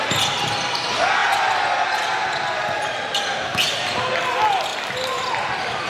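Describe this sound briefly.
Basketball game in a large, echoing gym: a crowd of spectators and players talking and calling out, with a basketball bouncing on the hardwood court throughout.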